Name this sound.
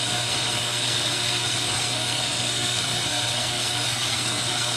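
lathe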